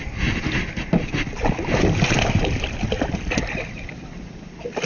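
A hooked speckled trout splashing at the surface beside the boat as it is netted, with scattered knocks and clatter on the boat. The splashing grows louder about four and a half seconds in.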